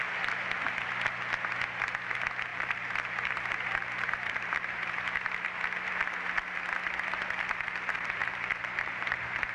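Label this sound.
applause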